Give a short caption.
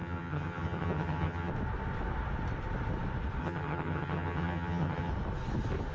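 Wind rushing over the microphone of a camera on a road bike moving at about 20 mph in a pack, mixed with tyre and road noise.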